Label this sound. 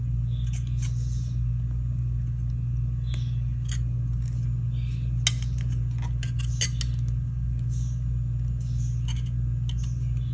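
pliers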